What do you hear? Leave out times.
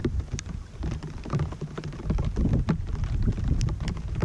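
Wind and rain of an approaching storm on an open lake.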